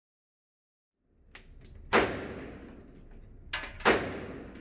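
Handgun shots at an indoor shooting range, each ringing on in the hall. After about a second of silence and a few small clicks, one shot comes about two seconds in and two more follow close together near four seconds.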